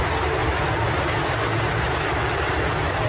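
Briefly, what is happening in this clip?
Steady rushing of falling and splashing water, with a low hum underneath.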